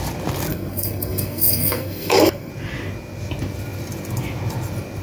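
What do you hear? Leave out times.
A few short clinks and taps of kitchen utensils as spices are spooned into a cooking pot.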